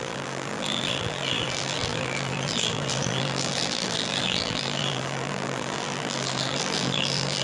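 Budgerigars chirping and chattering in short bursts of high twittering, busiest in the middle and again near the end, over a steady low hum.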